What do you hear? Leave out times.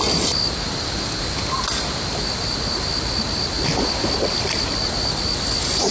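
A steady high-pitched insect trill, like crickets.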